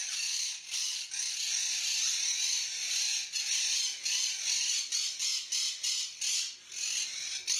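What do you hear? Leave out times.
A flock of monk parakeets (quaker parrots) calling over one another without a break, a dense, shrill chatter of overlapping squawks.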